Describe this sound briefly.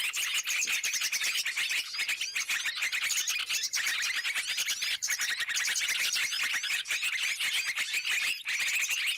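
Lure-call recording of yellow-vented bulbuls (trucuk): a loud, dense, unbroken stream of overlapping chattering calls, played to attract and trap wild bulbuls.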